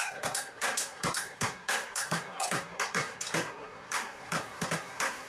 6th Ave and 35th Street
Pots and Pans Drummer on the corner of 6th and 35th. Bought him new sticks to play with, so talented.